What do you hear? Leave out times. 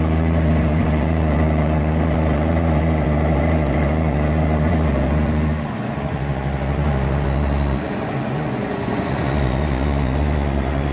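M35A2 2½-ton army truck's turbocharged six-cylinder multifuel engine running under way, heard from inside the cab.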